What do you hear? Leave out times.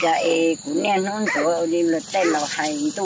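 A woman speaking in Hmong, with a steady high insect drone behind.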